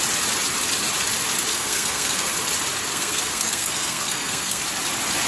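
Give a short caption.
Heavy rain pouring onto broad tree and garden leaves: a steady hiss of drops pattering on foliage.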